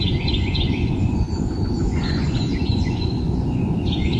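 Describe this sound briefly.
A songbird singing: about five phrases, each a fast series of repeated, evenly spaced notes, over a faint steady outdoor background.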